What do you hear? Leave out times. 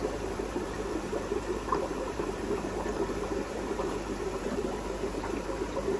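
Steady bubbling and trickling of air-driven aquarium filtration, with a faint low hum underneath.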